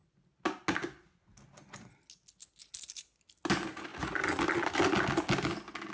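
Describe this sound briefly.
Coins clinking into a plastic bucket: a few single drops.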